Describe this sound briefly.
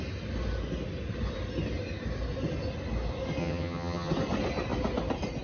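Double-stack intermodal freight train's cars rolling past: a steady loud rumble of steel wheels on rail with a thin steady tone over it, and two sharp clicks.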